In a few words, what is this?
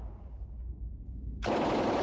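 submachine gun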